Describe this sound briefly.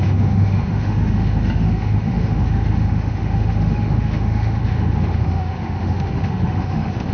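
A light aircraft's engine running at low power, heard inside the cockpit during the landing rollout.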